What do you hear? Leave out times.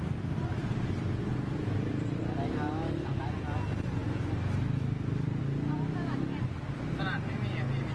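Busy street-side ambience: steady traffic with motorbikes and cars going by, and indistinct chatter of people close by.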